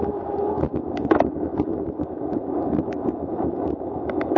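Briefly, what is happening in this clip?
Steady rushing road noise of a bicycle ridden in the rain on wet pavement: tyre spray and wind, with scattered sharp ticks.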